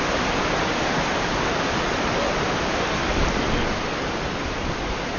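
Steady rushing of a river's rapids and small waterfall, an even roar of fast water over rocks.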